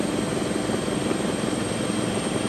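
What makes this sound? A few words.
helicopter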